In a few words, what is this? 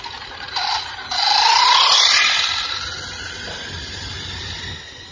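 RC truck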